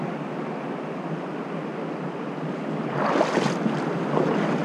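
Shallow river water rushing over stones in a steady wash, with a louder, brighter surge about three seconds in and again near the end.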